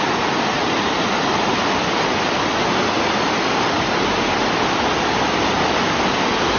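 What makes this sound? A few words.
creek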